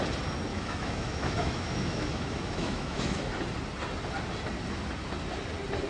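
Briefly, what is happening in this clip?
Freight train's covered hoppers and boxcars rolling by on the rails with occasional wheel clicks over the rail joints, slowly fading as the rear of the train moves away.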